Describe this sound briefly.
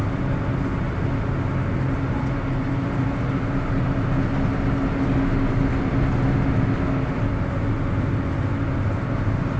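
A ferry's engines run in a steady low drone with a constant hum through it.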